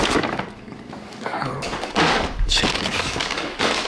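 Paper takeout bag rustling and crinkling in several short bursts as food boxes are taken out of it.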